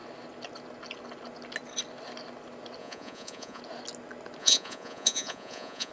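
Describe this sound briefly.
Eating at a table: metal cutlery clicking and scraping on a plate at irregular intervals, with chewing, over a steady low hum.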